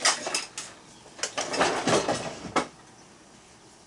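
Knocks, clicks and scrapes of kitchen items being handled, in two short clusters; the clatter stops a little under three seconds in.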